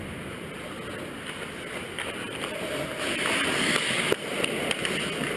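Ice hockey play at close range: skates carving and scraping the ice, with a harder hissing scrape of ice spray about three seconds in, and a few sharp clacks of sticks and puck over the rink's steady noise. The sound cuts off abruptly near the end.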